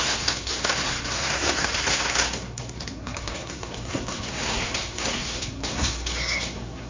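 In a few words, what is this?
plastic bag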